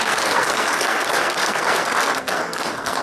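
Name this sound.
applause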